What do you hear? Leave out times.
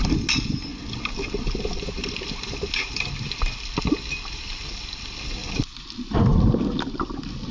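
Underwater sound at a diver's camera: a steady hiss with scattered clicks and crackles.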